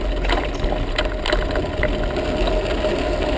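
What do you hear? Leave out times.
Bicycle riding along an unpaved sandy track, picked up by a camera mounted on the bike: a steady rumble of tyres and frame vibration with a faint constant hum.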